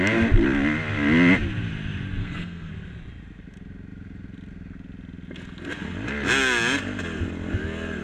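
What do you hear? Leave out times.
Suzuki RM-Z250 four-stroke single-cylinder motocross engine revving up and down as the throttle is worked around the track. There are about four louder surges of acceleration, heard close up from the rider's helmet.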